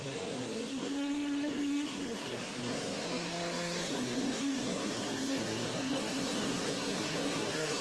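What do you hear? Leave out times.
Modified 4x4 pulling truck's engine running at full throttle as it drags the weight-transfer sled.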